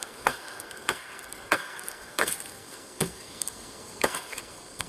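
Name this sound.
kukri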